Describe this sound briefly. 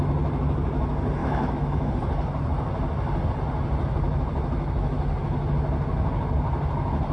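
Steady running noise inside a moving passenger train: a low engine hum under the rumble of the wheels on the rails, unchanging throughout.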